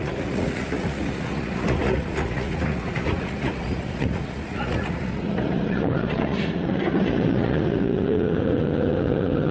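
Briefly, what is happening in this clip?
Automated side-loader garbage truck emptying wheeled carts: the diesel engine and hydraulic arm run steadily while the arm grips, lifts and shakes each cart into the hopper, with repeated clanks and knocks of plastic carts and metal.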